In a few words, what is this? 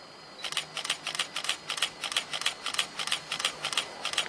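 clicking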